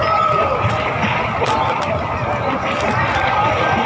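Distant, indistinct voices of people in a swimming pool, with a single sharp click about one and a half seconds in.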